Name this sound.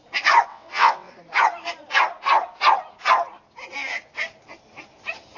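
dog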